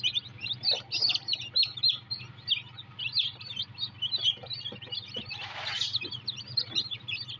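A brood of newly hatched chicks peeping constantly, many short high peeps overlapping one another. A brief rustle sounds about five and a half seconds in.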